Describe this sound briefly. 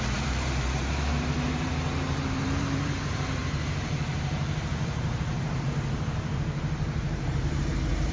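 Motor vehicle engines idling steadily.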